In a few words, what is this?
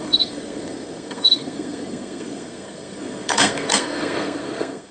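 camera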